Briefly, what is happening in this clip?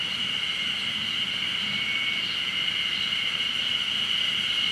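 A steady insect chorus: a continuous high-pitched trill that does not let up, with a fainter, lower call swelling now and then.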